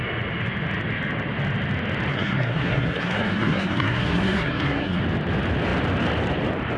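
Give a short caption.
Boeing 737-800's CFM56 jet engines at takeoff power as the airliner accelerates down the runway and lifts off.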